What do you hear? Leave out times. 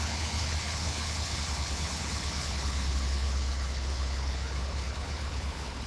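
Steady rush of flowing river water.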